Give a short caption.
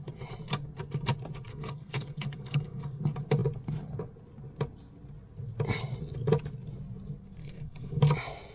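Clicks, knocks and handling of hands and a screwdriver as a 12-volt USB and cigarette-lighter socket panel is fitted and wired to a solar charge controller.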